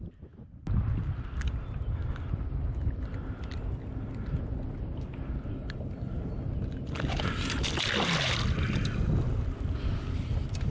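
Wind on an action-camera microphone on open water: a steady low rumble that starts about half a second in, with a louder rush of noise about seven and a half seconds in.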